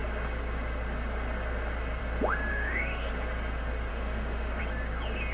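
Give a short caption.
Yaesu HF transceiver receiving on the 10-metre band: steady band-noise hiss from its speaker as the dial is turned.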